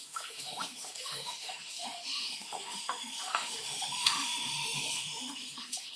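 Thick tamarind-and-coconut fish curry bubbling at a rolling boil in a steel pot, a steady run of small irregular pops and gurgles.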